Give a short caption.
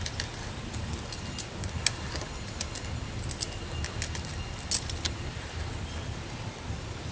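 Sparse, irregular clicks and light clatter from a partly stripped Nikon Coolpix AW110 camera body and small hand tools being handled, over a low steady hum.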